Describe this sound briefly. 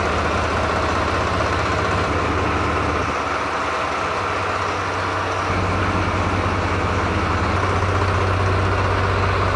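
Swaraj 735 XT tractor's three-cylinder diesel engine idling steadily.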